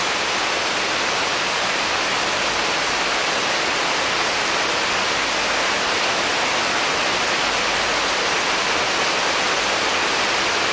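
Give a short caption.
Steady heavy rain pouring onto the leaves of mango and papaya trees.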